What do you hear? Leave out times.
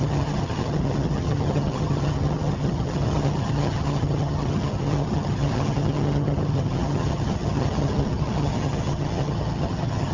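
Kawasaki ZZR1400's inline-four engine running steadily under way, heard through a heavy, steady rush of wind and road noise.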